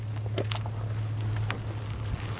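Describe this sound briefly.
Insects chirping in summer grass fields.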